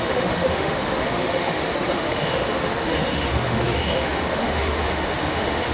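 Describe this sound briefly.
Forklift engine running steadily as it holds and draws out the concrete pump's delivery cylinder.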